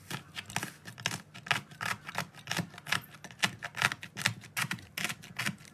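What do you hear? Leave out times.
Crunchy slime being cut and worked by hand over several short clips. It starts as steady crunching while scissors cut a stiff, sponge-textured slime.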